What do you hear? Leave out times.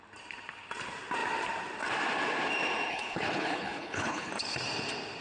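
Badminton doubles rally.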